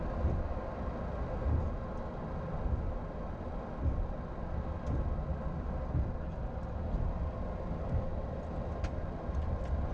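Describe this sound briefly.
Flight-deck noise of a Boeing 737-800 taxiing: a steady low rumble of the idling engines and rolling gear, with a few light knocks.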